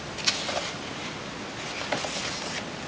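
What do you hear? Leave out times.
Paper rustling as the pages of a large photo book are turned by hand, spread after spread: irregular short swishes of pages sliding and flipping, with fingers brushing across the paper.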